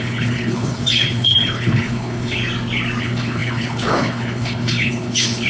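Scarlet macaw making a scatter of short chirps and squeaky calls, with one call sliding steeply down in pitch about halfway through. A steady low hum runs underneath.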